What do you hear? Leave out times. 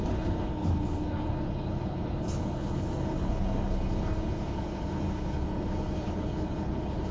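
Van Hool AG300 bus's DAF PR228S six-cylinder diesel heard from inside the cabin: it slows and idles at a stop.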